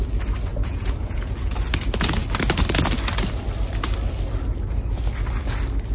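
Rustling and crunching of dry fallen leaves and twigs underfoot and by hand, with a denser stretch of crackling from about two to three seconds in.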